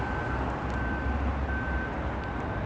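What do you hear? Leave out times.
Street traffic.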